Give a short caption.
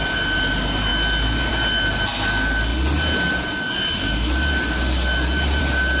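Wheel loader's diesel engine running under load, swelling and easing as it pushes compost.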